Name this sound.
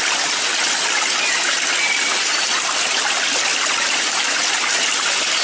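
stream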